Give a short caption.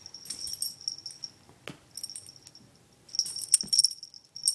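A small bell jingling in quick bursts, with scuffs and knocks, as a kitten wrestles and pounces.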